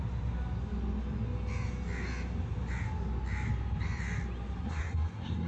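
Crows cawing, a run of about eight short caws a little under two a second starting about one and a half seconds in, over a steady low background rumble.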